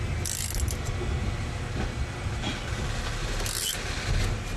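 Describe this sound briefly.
T-handle socket wrench loosening the bolt on a lawnmower engine's exhaust muffler.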